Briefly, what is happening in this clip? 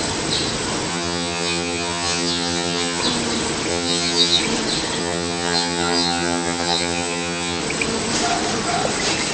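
A honey bee swarm cluster buzzing, the steady hum of many bees at once. A thin, steady high-pitched whine sits above the hum, with scattered short faint chirps.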